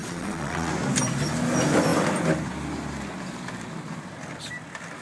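Land Rover Defender 90's diesel engine running as the truck drives over a rough dirt track, heard from inside the cab. The engine note swells to a peak about two seconds in, then eases off and fades, with a sharp knock about a second in.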